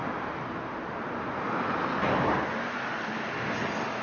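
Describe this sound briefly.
Steady engine noise, like motor vehicles or heavy machinery running.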